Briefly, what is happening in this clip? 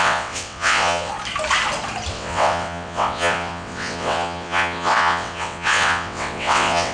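Water poured from a bucket into a washi papermaking vat.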